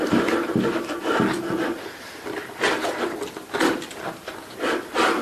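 Nylon MOLLE pouch strap rubbing and rasping as it is pulled through the stiff webbing loops of a plate carrier, with a few sharp knocks as the gear is handled, the loudest about two and a half and three and a half seconds in.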